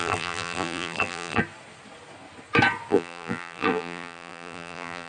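Sliced onions frying in hot ghee in a large aluminium pot, a light sizzle that dies down after a second or two. A wooden spoon knocks and scrapes against the pot about six times.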